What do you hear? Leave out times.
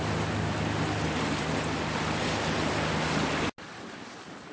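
A motorboat's engine running with a steady low hum under a loud rush of wind and water.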